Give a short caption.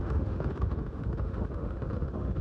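Heavy wind buffeting the microphone, a constant low rumble.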